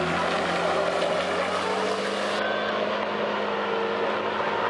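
Bus engine running hard at a steady pitch, under heavy load as the bus pulls through deep mud.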